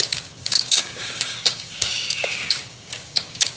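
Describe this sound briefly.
Poker chips clicking against one another as a player handles them at the table: many short, sharp clicks, irregular and often in quick runs.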